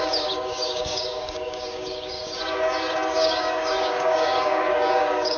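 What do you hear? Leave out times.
An Amtrak locomotive's K5LA five-chime air horn sounds a held, steady chord from an approaching train.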